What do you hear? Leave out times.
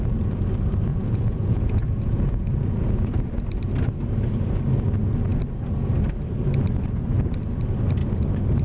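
Car driving on a gravel road, heard from inside the cabin: steady low engine and tyre rumble, with frequent small clicks and knocks from gravel under the tyres.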